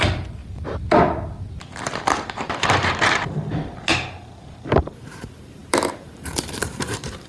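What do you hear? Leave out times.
Thin translucent paper crinkling and rustling as it is handled, folded and creased by hand, in many short irregular crackles.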